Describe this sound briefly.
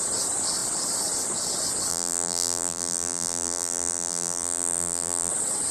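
Dense, steady high-pitched insect chorus.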